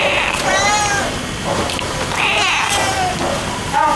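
A domestic cat meowing twice, two drawn-out calls each about a second long, with a short sharp click between them.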